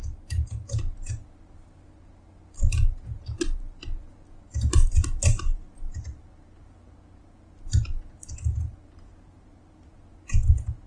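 Five short bursts of clicking, each with a light low thud, from hand work at a computer desk while the stitch line is being sculpted.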